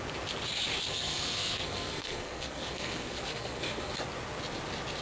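Folded paper airplane rustling and crinkling as it is handled and pressed at the nose. A burst of crisp rustling comes about half a second in, followed by a few sharp clicks, the loudest about two seconds in.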